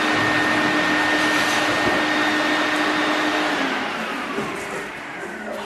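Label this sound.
electric motor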